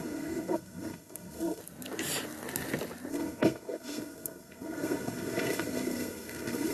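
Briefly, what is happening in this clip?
Electric drive motors of an Extreme X8 power wheelchair whining as it drives over uneven forest ground, the pitch rising and falling with the changing load.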